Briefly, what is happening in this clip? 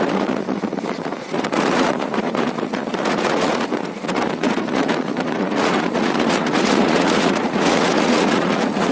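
Wind buffeting the microphone at the open window of a moving Indian Railways passenger train, over the train's running noise.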